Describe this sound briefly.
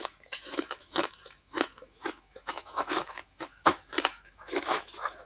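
Shaved ice being crunched and chewed in the mouth, close to a clip-on microphone: quick, irregular crackling crunches that come in denser bursts with each mouthful.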